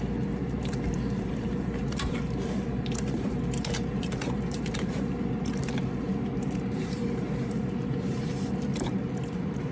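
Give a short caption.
Steady low mechanical hum, with a few light clicks and knocks scattered through it.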